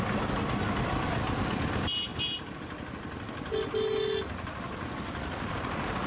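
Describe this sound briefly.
Traffic noise in a congested jam: engines running amid general street noise.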